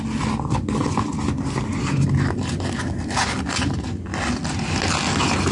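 Small white cardboard box being opened by hand: irregular scraping of the flaps and packing tape being peeled and torn off.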